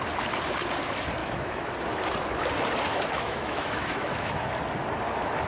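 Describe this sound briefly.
Choppy river waves lapping and splashing against stone embankment steps, over a steady rush of wind.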